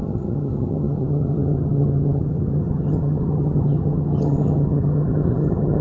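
Distant Boeing 737-800 jet engines (CFM56-7B) making a low rumble that grows louder over the first two seconds and then holds steady, as they run up to takeoff thrust.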